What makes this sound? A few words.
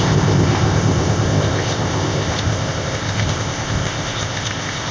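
floodwater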